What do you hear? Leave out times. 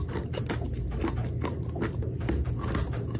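Close-miked chewing of wet chalk coated in clay paste.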